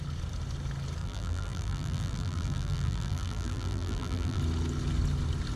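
Steady low mechanical hum, with a second, higher droning tone joining about halfway through.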